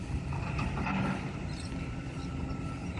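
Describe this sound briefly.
Garbage truck running at a distance.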